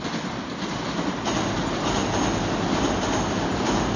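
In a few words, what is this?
commuter train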